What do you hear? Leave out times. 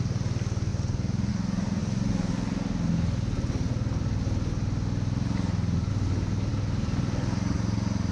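Small outboard motor pushing a wooden longboat upriver, running steadily with small shifts in pitch.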